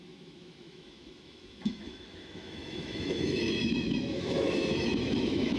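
JNR 381 series limited express electric train passing close by on snow-covered track: its rumble builds from about two and a half seconds in, with several steady high ringing tones above it. A single sharp knock comes about one and a half seconds in, before the rumble builds.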